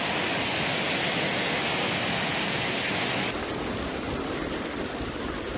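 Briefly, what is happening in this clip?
Heavy rain pouring down in a storm, a steady loud hiss.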